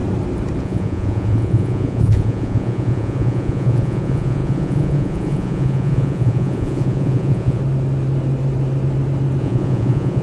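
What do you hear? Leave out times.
A car cruising at freeway speed: a steady low engine hum over constant tyre and road rumble.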